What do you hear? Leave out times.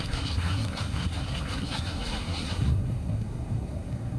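Water spraying from a WaterPort pressurized water tank's coiled-hose nozzle, rinsing a fishing reel.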